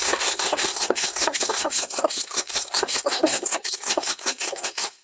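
Mossberg 12-gauge pump-action shotgun racked rapidly back and forth, clacking as it feeds and ejects 1¾-inch mini shells one after another through a universal cartridge adapter, with no shots because the firing pin is removed. The run of clacks stops suddenly about five seconds in, once the magazine is empty.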